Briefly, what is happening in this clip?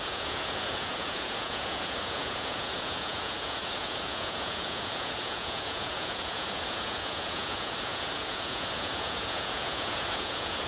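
A steady, loud hiss of even noise, strongest in the high range, with no change in level or character throughout.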